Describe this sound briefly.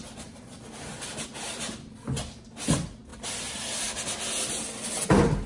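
Cardboard and styrofoam packing rubbing and scraping as a foam-packed air fryer oven is slid up and out of its shipping carton, with scattered knocks.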